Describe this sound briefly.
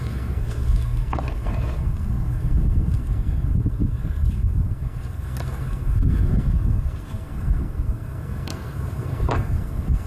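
Footsteps on dry grass and dirt with irregular thumps and a few sharp clicks from the handheld camera.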